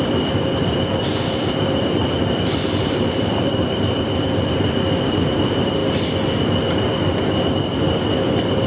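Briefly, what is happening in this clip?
Railway locomotive running while standing: a steady rumble with a constant high-pitched whine, broken by a few short hisses.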